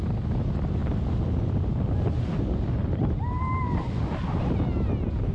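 Strong wind buffeting the microphone on an open ferry deck, over the steady rush of choppy water. About halfway through comes one short high call, followed by a couple of faint falling squeaks.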